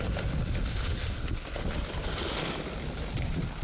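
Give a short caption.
Mountain bike riding over a dry-leaf-covered dirt trail: tyres rolling through the leaves, wind buffeting the microphone, and scattered clicks and rattles from the bike.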